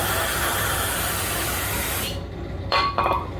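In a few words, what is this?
air blow gun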